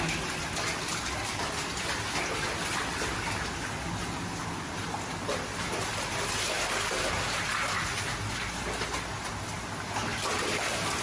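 Shallow stream water running through a concrete culvert tunnel, with splashing from wading through it; the splashing grows louder about six and a half seconds in and again near the end.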